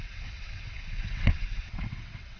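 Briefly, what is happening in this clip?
Pond water sloshing and splashing as a concrete cinder block is scrubbed by hand underwater, in irregular bursts with a few sharp knocks.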